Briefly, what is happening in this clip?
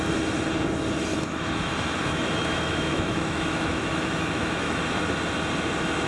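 Ice-drilling rig's engine running steadily while its auger grinds down through sea ice.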